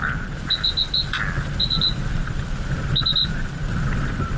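Outdoor ambience of low wind rumble on the microphone with faint bird calls: short high chirps in quick groups of three or four, repeated several times. A single sharp click about a second in.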